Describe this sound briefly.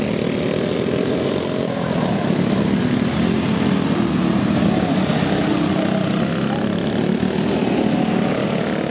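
Several Briggs & Stratton Raptor go-kart engines, small single-cylinders, running at racing speed together, their pitches rising and falling as the karts accelerate and lift through the turns.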